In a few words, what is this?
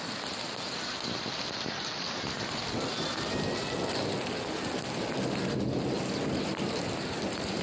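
rain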